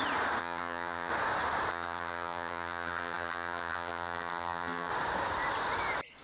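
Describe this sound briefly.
Shallow river water rushing steadily over a stony bed, with a few faint bird chirps.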